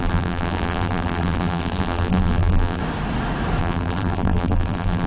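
Steady rumble of road and engine noise from a car driving at speed, heard inside its cabin.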